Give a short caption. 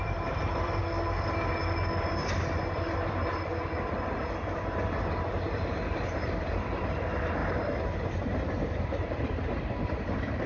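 Passenger express train passing across a concrete viaduct: a steady, continuous rumble of the train rolling over the track.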